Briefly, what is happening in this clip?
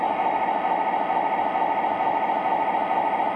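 Model diesel locomotive's onboard Proto-Sound 3.0 speaker playing a steady diesel engine running sound.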